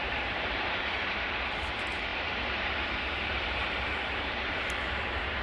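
Airbus A380's four Rolls-Royce Trent 900 jet engines running loud and steady as the airliner rolls along the ground, with a deep rumble beneath the roar. The sound cuts off suddenly near the end.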